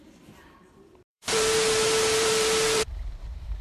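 A burst of static-like hiss with a steady mid-pitched tone through it, about a second and a half long, starting just after a brief cut to total silence and stopping abruptly: an edited-in static transition effect. Faint room tone before it and a low hum after it.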